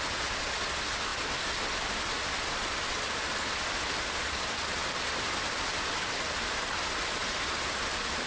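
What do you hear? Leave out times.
Steady heavy rain falling.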